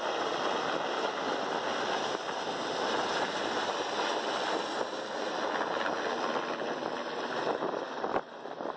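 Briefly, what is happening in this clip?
HM Coastguard search-and-rescue helicopter lifting off close by and climbing away: loud, steady turbine noise and rapid rotor chop.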